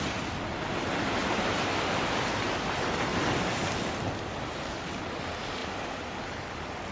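Sea waves breaking and washing over the boulders of a rock breakwater: a steady rushing of surf, easing slightly after about four seconds, with wind on the microphone.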